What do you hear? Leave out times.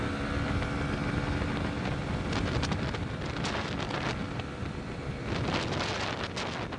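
Single-cylinder 150cc Yamaha motorcycle engine running while riding at an easy cruising pace, its pitch rising and falling with the throttle. Wind buffets the helmet-camera microphone throughout.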